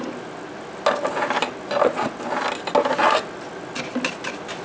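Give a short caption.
Irregular rubbing and scraping strokes on the cardboard edge of an Audax 32 cm loudspeaker as it is scrubbed with alcohol to clear away old foam residue.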